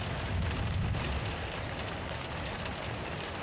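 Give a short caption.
Steady rain hissing down, with thunder.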